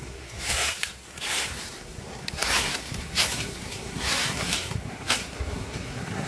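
Footsteps over rock outdoors, a short crunch every second or so, with wind on the microphone and a low steady hum underneath.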